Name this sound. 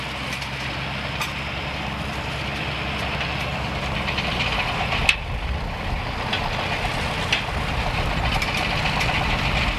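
tractor engine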